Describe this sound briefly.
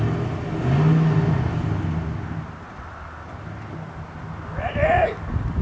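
Car engine revving.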